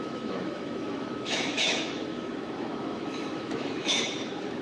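Steady background noise of a busy buffet restaurant, with a few short clatters about one and a half seconds in, just before two seconds, and about four seconds in.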